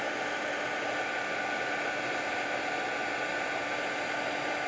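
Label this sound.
heat gun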